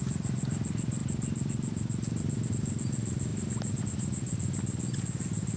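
A cricket-like insect trilling steadily in high, rapid, even pulses, over a steady low hum that gets louder near the end.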